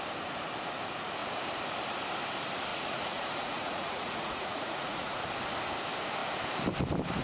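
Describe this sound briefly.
Ocean surf from a hurricane swell breaking along the beach, a steady rush of waves.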